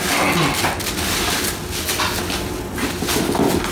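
Small cardboard shipping box being slit open with a box cutter and bubble wrap rustled out of it. There is a short falling squeak about half a second in and a sharp knock about three and a half seconds in.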